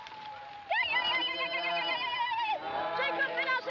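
Loud raised human voice in long, held, slightly wavering tones, starting suddenly about a second in after a quieter stretch.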